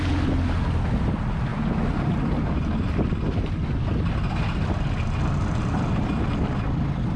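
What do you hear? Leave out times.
1963 Evinrude Big Twin 40 hp two-cylinder two-stroke outboard running steadily with the boat under way, under a steady rush of wind on the microphone and water against the aluminium hull.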